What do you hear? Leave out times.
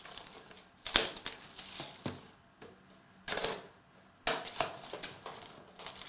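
Cardboard trading-card hobby box being torn open and its wrapped packs pulled out.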